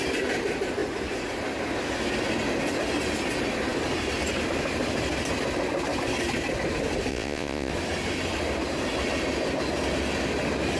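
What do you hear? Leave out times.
Freight cars rolling past at close range on a curve, tank cars giving way to autorack cars: a steady rumble of steel wheels on the rail with a continuous clickety-clack.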